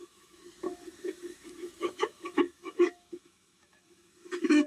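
Metal spatula scraping and knocking against the inside of an aluminium pressure cooker while stirring frying onion-and-spice masala: a quick run of scrapes with light metallic rings, a short pause, then a louder flurry of strokes near the end.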